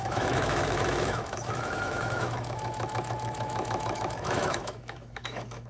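Electric sewing machine stitching a seam, its motor whine shifting pitch as the speed changes. It stops about four and a half seconds in, followed by a few clicks.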